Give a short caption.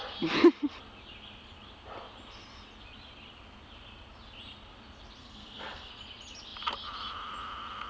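Several birds chirping and calling in woodland over a steady high drone.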